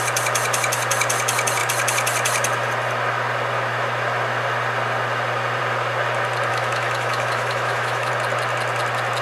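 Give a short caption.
Metal lathe running with a steady motor hum while the tool cuts the flywheel casting, with a fast, even, high-pitched ticking that stops and starts again several times.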